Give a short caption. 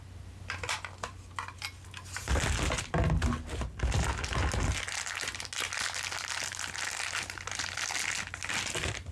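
Packaging being unwrapped and handled.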